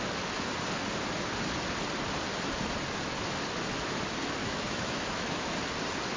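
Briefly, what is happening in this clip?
A small waterfall in a rocky creek, water pouring steeply down between large boulders: a loud, steady rush of water.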